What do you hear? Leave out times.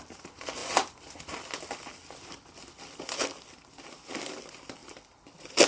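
A sellotaped paper mailer envelope being torn open and crumpled by hand: irregular rustling and ripping.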